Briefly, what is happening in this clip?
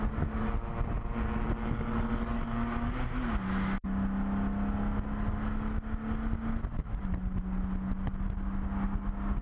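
A race car's engine heard from inside the cockpit, running hard with its pitch stepping at gear changes.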